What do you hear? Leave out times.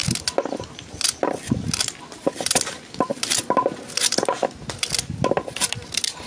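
Kitchen knife cutting through a raw carrot held in the hand, a crisp snap with each slice in a quick, irregular run, with slices dropping into an aluminium basin.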